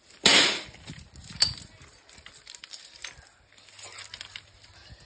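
Rustling and crunching handling noise from a phone being carried through garden plants, with one loud crunch about half a second in and scattered light knocks after.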